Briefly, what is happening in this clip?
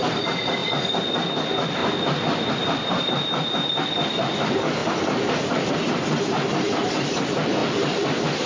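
Steam train under way uphill: a steady, rapid rhythm of exhaust beats and wheel clatter on the rails, heard from on board.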